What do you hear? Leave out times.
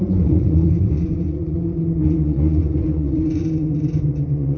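Bombardier Flexity Outlook tram standing at a stop, its onboard equipment humming with a thin steady whine, while road traffic passes with engine tones that slowly rise and fall over a low rumble.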